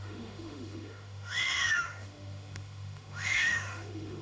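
Siamese cat meowing loudly twice, two drawn-out calls about two seconds apart, each rising and then falling in pitch: demanding to be let out of the room.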